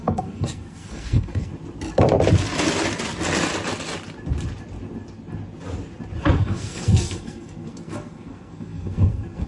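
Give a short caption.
Irregular knocks and clinks of kitchen prep: a knife and utensils against a cutting board and dishes.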